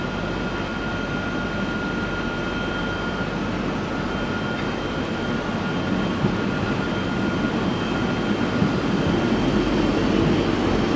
Rue Charles Domercq, Bordeaux, France - BDX Gare 02
train station
Captation : ZOOMH6